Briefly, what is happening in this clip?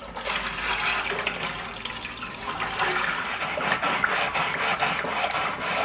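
Wet scrubbing of a pitted, blackened steel knife blade with an abrasive sponge block in water in a stainless steel tray.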